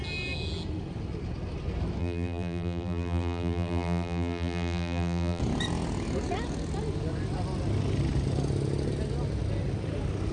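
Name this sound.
car engine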